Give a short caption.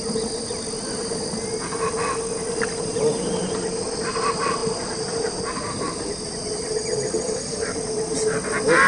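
Steady high insect drone over the river.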